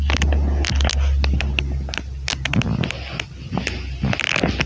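Irregular clicks, scratches and rustles of two kittens scuffling and wrestling on a rug and cushion, over a low steady hum.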